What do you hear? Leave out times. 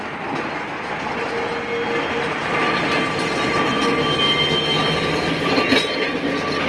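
1949 tram car No. 94 running along the rails and growing louder as it comes close, with clanks over the track.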